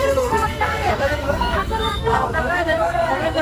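Several people arguing heatedly at once, their loud voices overlapping, over a steady low rumble.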